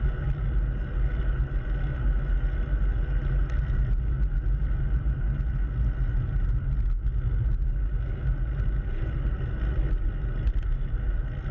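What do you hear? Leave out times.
Wind rushing over a handlebar-mounted camera's microphone on a moving bicycle, with steady low rumble from the tyres on the road.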